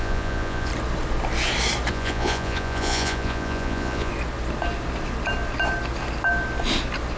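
Metal spoon scooping rice from a ceramic bowl and the sounds of eating. It gives several sharp, brief ringing clinks against the bowl's rim and sides in the second half.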